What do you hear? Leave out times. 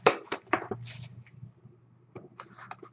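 Hockey card box and its wrapping being opened by hand.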